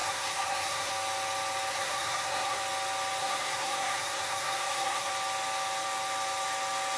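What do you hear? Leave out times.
CNC knee mill face-milling a cast iron casting: a steady hiss of the cutter scraping through the iron as the table feeds the part diagonally, over the steady whine of the spindle and drives.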